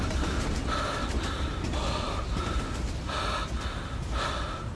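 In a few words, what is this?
breathing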